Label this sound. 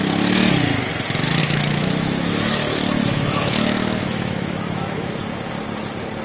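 camel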